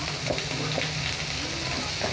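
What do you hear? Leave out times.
Carrots and cauliflower sizzling in hot oil in an aluminium wok, a steady hiss, with a few sharp clicks of a metal spatula against the pan.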